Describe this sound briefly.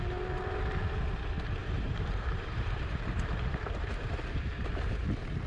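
Kugoo G2 Pro electric scooter ridden fast off-road: wind buffeting the microphone and a rumble from the tyres and frame, with a faint steady motor whine.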